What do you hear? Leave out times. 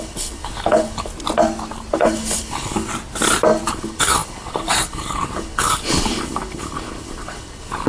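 A small dog grunting and growling in short bursts while carrying a stick, with scattered knocks as the stick bumps against a metal gate.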